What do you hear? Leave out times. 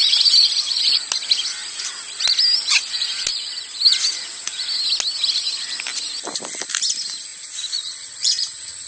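Outdoor field ambience: a steady high-pitched insect drone with birds chirping.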